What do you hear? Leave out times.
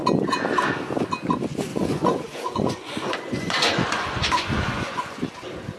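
A bull being rigged in a metal bucking chute: irregular clinks and knocks from the chute rails and the bull rope as it is pulled tight around the bull.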